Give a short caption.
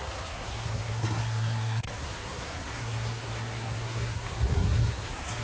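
Steady rain falling and splashing on a wet surface.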